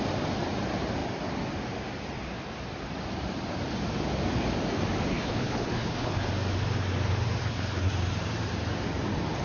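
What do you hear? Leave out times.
Steady rush of sea surf on the shore mixed with road traffic.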